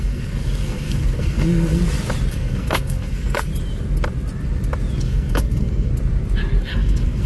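Car cabin with a steady low engine and road rumble as the vehicle rolls slowly along a rough, washed-out dirt road, with scattered sharp clicks and rattles.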